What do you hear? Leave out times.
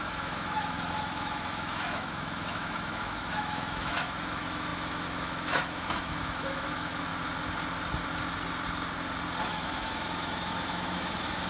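The small engine of a Mitsubishi MyBoy MMR60 tiller is running.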